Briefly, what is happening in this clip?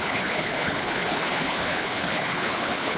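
Small rocky stream rushing over stones, a steady, even wash of running water.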